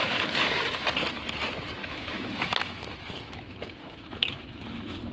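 Dry leaves and brush rustling and crackling while a long dry branch is handled, with a sharp snap about four and a half seconds in.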